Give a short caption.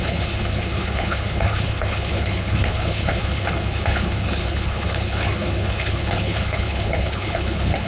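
Onion, sweet corn and beans frying in oil in a wok over a gas burner.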